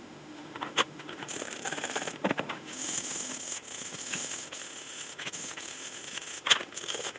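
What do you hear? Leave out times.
A small stiff brush scrubbing the plastic and metal parts of a disassembled cordless drill over a wet plastic tray, in irregular scratchy strokes. Sharp clicks and taps come as the parts are handled and set down on the tray.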